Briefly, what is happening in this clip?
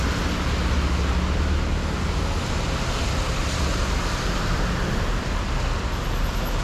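City street traffic in the rain: a steady hiss of tyres on the wet road and falling rain over a constant low rumble of engines.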